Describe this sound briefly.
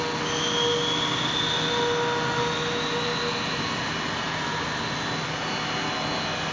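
Steady machinery hum made of several tones that come and go.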